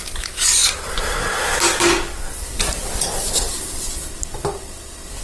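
Handling noise on a tabletop: a few sharp clicks and knocks, the loudest about two seconds in, with rubbing in between, as a plastic part is set down and a small metal burner part is picked up and turned in the hands.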